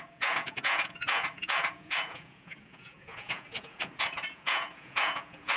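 Hand hammer striking the steel leaf-spring hanger and shackle under a truck: a quick series of sharp metallic blows, with a short pause about two and a half seconds in before the blows resume.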